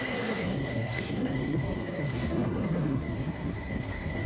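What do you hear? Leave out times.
Southern Class 377 Electrostar electric multiple unit running close by.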